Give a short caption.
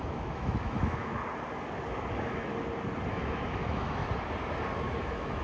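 Airbus A330 twin-jet airliner on final approach, its engines giving a steady rush with a held whine.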